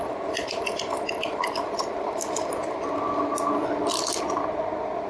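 RadMini electric bike riding on beach sand, its geared rear hub motor giving a steady whine, with light clicks and rattles from the bike and its handlebar-mounted gear.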